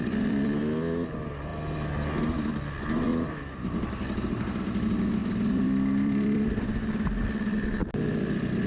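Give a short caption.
Yamaha 250 two-stroke dirt bike engine being ridden hard, revving up and falling off again and again as the throttle is worked and gears change.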